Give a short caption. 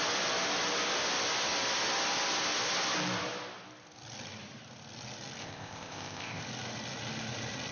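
A Super Modified pulling tractor's several supercharged engines run at full throttle under load.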